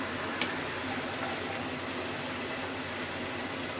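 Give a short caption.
Bacon and eggplant slices sizzling steadily in a pot as they are stir-fried. Wooden cooking chopsticks tap and click against the pot now and then.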